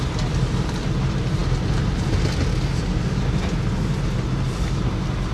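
Steady low rumble of a car's engine and tyres as it drives slowly, heard from inside the cabin.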